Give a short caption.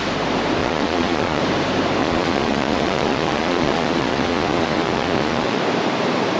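Steady rushing of river water pouring over a low waterfall and across rock shoals.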